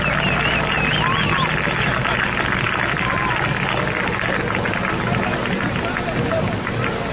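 Indistinct background voices and short high chirping glides over a steady low hum.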